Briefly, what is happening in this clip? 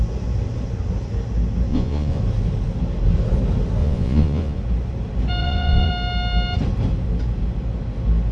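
KiHa 120 diesel railcar running along jointed track.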